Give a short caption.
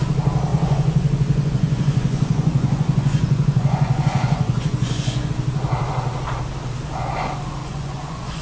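Low, pulsing engine hum of a motor vehicle running nearby.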